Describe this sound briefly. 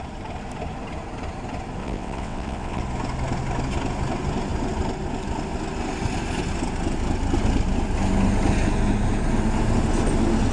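ChME3 diesel shunting locomotive's six-cylinder diesel engine running as it pulls a passenger train away from a stop. It grows louder as the locomotive approaches, and the engine is loudest as it passes alongside.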